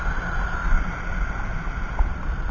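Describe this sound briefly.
Wind buffeting a helmet-mounted camera's microphone: a steady low rumble.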